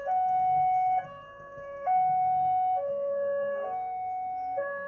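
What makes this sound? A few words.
level crossing alarm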